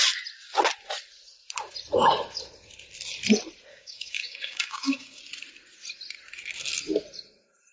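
Red PVC electrical tape being pulled off the roll and wound around a spliced wire joint: faint, irregular crackling and rustling with a few sharp clicks.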